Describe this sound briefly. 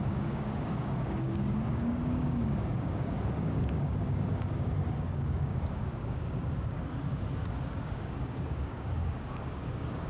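City road traffic: a steady rush of cars driving past.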